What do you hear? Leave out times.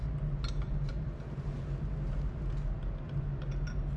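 A glass cold trap is worked free of its clamp and lifted out of a stainless-steel Dewar flask.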